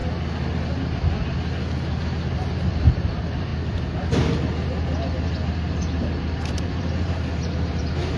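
Steady low hum of an idling vehicle engine, with a few light knocks about one, three and four seconds in.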